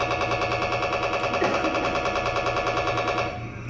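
Hand-held RF radiation meter's audio output giving a rapid, even chattering pulse as it picks up pulsed microwave signals. It cuts off about three and a half seconds in.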